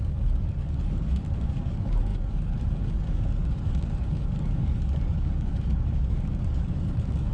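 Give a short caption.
A car driving on a rain-wet road: a steady low rumble of engine and road noise with a hiss above it, unchanging throughout.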